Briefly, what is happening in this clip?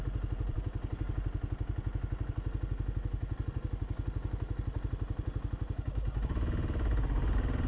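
Kawasaki KLX300's single-cylinder four-stroke engine running while ridden.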